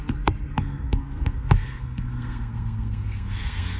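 A flying insect buzzing steadily, with scattered light clicks and taps throughout and a short high bird chirp in the first second.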